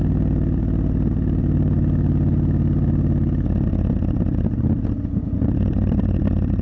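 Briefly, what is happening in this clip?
Triumph Scrambler 1200 XC's 1200 cc parallel-twin engine heard from the rider's seat.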